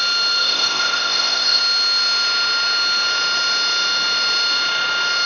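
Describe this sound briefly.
Rolls-Royce Pegasus vectored-thrust turbofan of an AV-8B Harrier II Plus running at a steady setting: a high, unchanging whine over a steady rush of jet noise.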